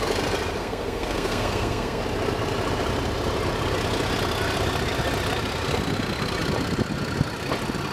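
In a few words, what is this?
diesel locomotive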